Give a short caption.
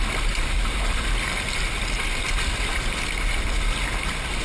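Water lapping and swishing steadily along the hull of a sea kayak being paddled through the sea.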